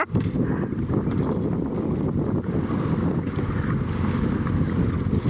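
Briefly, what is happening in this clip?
A sailboat's motor running at a steady pitch, a hum with a constant tone.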